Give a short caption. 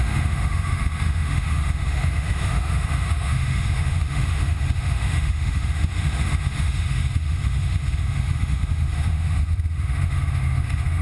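2005 Porsche 997 Carrera 2's 3.6-litre flat-six engine under hard driving, heard from inside the cabin. Its pitch climbs through each gear and drops at each shift, over a steady loud rumble.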